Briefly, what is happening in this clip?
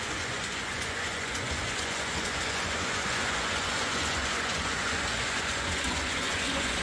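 Model train rolling along layout track with a continuous rolling rumble and wheel clatter.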